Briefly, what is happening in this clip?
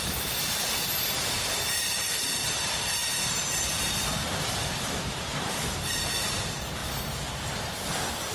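Freight train of hopper wagons rolling slowly past, its wheels squealing on the rails in high, shifting tones over a low rumble.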